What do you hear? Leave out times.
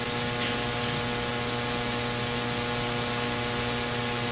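Steady low electrical mains hum, with faint even tones above it.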